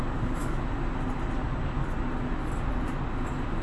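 Steady low hum and rumble inside a standing Kanazawa Seaside Line driverless guideway car, from its onboard equipment, with a few faint ticks.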